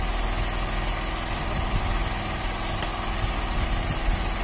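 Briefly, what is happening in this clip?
A boat's engine running steadily, an even drone with a constant low hum, with a couple of faint clicks.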